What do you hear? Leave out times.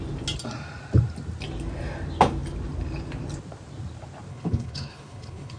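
Fingers squishing and mixing wheat-flour dhido with mutton curry gravy in a metal plate, soft wet squelches with a handful of small sharp taps of the fingers against the plate.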